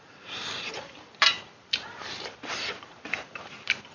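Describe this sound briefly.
Close-up eating sounds: chewing and mouth smacks while eating by hand, mixed with fingers scraping food across a steel plate. They come as a string of short, separate bursts.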